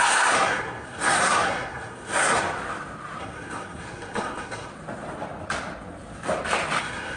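Scuba harness webbing pulled through the slots of a metal backplate: three long rubbing swishes about a second apart, then quieter rustling and small knocks as the strap is worked through.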